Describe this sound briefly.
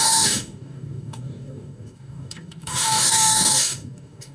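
Cordless drill-driver spinning out the three Phillips screws of a rusty vise's swivel-base end cap.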